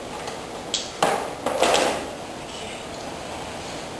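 A sharp click about a second in, then a knock and a short clatter: a black plastic extension cord reel being handled.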